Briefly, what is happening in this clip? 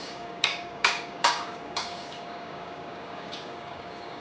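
Spoon clinking and scraping against a ceramic plate while eating curry and rice.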